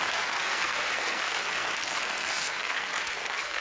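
Studio audience applauding steadily, a dense clapping that eases off near the end.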